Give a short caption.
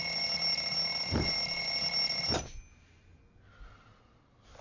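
Alarm clock ringing loudly and steadily.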